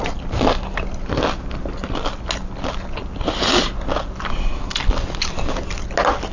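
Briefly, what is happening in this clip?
Two people biting and chewing crunchy hard-shell tacos close to the microphone: irregular sharp crunches with chewing between them.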